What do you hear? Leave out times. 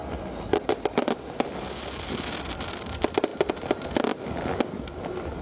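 Aerial fireworks bursting.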